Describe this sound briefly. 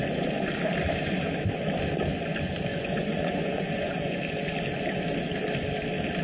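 Steady underwater hum and hiss, the sound of the sea heard through an underwater camera, with a few faint scattered clicks.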